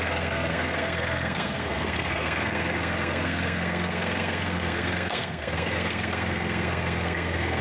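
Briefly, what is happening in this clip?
Arctic Cat Prowler 700 XTX UTV engine running steadily at low speed.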